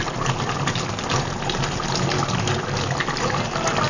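Chicken and potato curry simmering in a steel wok: a steady sizzle with fine crackling bubbles.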